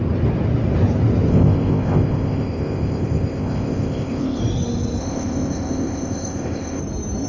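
Alstom-built 1995 Stock London Underground train running into the platform and slowing, its low rumble easing. About four seconds in, a high, slightly rising squeal joins as it comes nearly to a stop.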